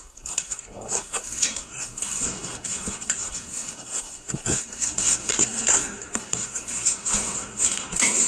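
A small shovel scraping and tapping on packed dirt in irregular strokes while dog droppings are shovelled up, with several sharper clicks in the second half.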